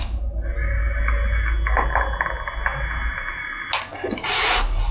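An e-cigarette coil firing at 13.5 watts during a draw of about three seconds: a faint hiss of air with a thin high whine and a few crackles of liquid on the coil. It cuts off with a click about three and a half seconds in, and a breathy exhale of vapour follows.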